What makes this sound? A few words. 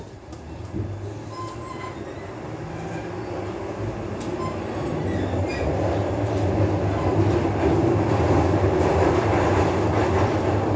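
subway train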